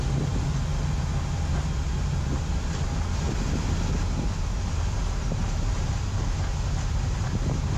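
Embraer E195-E2 on its takeoff roll, heard in the cockpit: the geared turbofans at takeoff thrust and the wheels rolling fast over the runway make a steady, loud, deep rumble with a hiss above it, as the jet accelerates toward 80 knots.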